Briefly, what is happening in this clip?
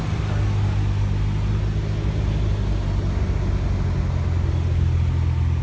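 Cessna 172's piston engine and propeller droning steadily, heard inside the cabin, with a few small shifts in the pitch of the drone.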